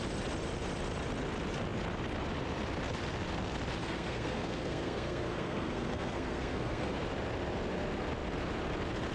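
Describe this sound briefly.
Racing kart engine running hard on track, its pitch wavering up and down, under a constant rush of wind and road noise on the onboard microphone.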